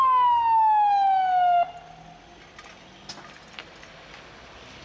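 Ambulance siren sounding a single loud falling wail that drops in pitch for about two seconds and then cuts off suddenly, leaving quiet street background with a couple of faint clicks.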